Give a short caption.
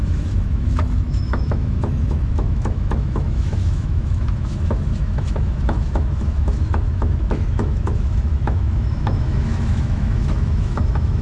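Steady low rumble of street traffic.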